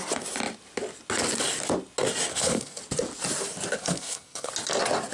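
A knife slitting the packing tape on a cardboard shipping box, then the cardboard flaps being pulled open over crumpled kraft packing paper, in a run of irregular scraping and rustling noises.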